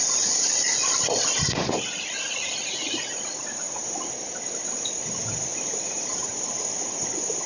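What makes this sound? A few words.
insects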